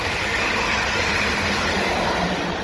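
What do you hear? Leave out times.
South Western Railway Desiro electric multiple unit passing through the station at speed: rushing wheel-on-rail noise with a steady low hum from the motors.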